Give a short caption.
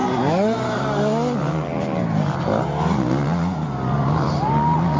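Several motocross bike engines revving on and off the throttle, their pitch repeatedly rising and falling as the bikes race around the dirt track.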